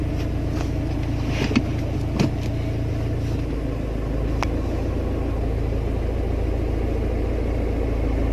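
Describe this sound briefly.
Car engine idling with the manual gearbox in neutral, with a friction noise from the gearbox and gear lever. A few sharp clicks break through the steady hum.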